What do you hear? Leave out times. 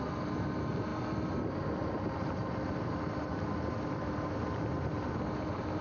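Electric bike's motor and drivetrain whining over a steady hiss of tyres on wet road while riding.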